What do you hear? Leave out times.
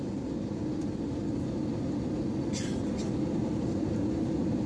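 Airbus A320-216 cabin noise in flight, heard from a window seat beside the CFM56 engine: a steady, loud rush of engine and airflow with a low hum.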